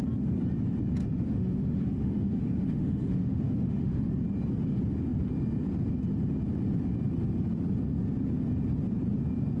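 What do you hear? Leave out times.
Steady jet engine and airflow noise inside the passenger cabin of an Airbus A330-300 climbing after takeoff: a dense low rumble that holds level throughout.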